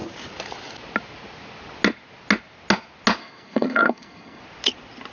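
Wood being split into small square peg blanks with a series of sharp wooden strikes: four knocks about half a second apart, then a quick cluster and a few lighter taps.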